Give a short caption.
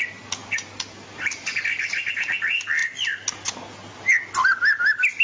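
White-rumped shama (murai batu) singing a long, unbroken run of varied whistled phrases with quick rising and falling notes, broken by a few rough chattering bursts.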